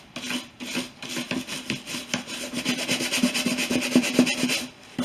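Soft leather brush scrubbing the grained Epi leather of a Louis Vuitton bag, wet with liquid glycerin saddle soap, in repeated back-and-forth strokes. The strokes are slower at first and quicken about a second in, with a brief stop near the end.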